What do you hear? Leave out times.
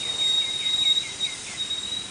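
A motorbike engine passes close in a narrow lane.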